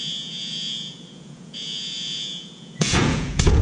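A warning alarm gives two steady tones, each about a second long, then about three seconds in a dust explosion goes off inside an industrial dust collector during an explosion test: a sudden loud blast that peaks near the end as a fireball vents out of the collector, leaving a low rumble.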